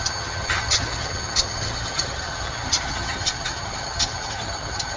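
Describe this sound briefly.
Locomotive consist with a slug moving slowly through a rail yard: a steady low rumble with irregular sharp clicks.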